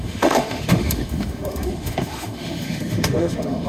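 Scattered sharp knocks and clicks, the loudest about half a second in, with a brief bit of voice a little after three seconds.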